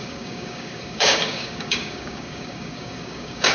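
Metal clanks of a baking sheet of scones going into an oven: a sharp clank about a second in, a light click, then a second clank near the end as the sheet meets the oven's wire rack.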